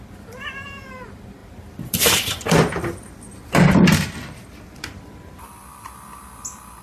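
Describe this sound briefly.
A cat gives a short wavering meow.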